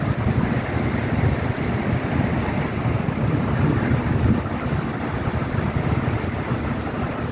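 Steady, low outdoor city background noise: the rumble of distant traffic, with a faint hum.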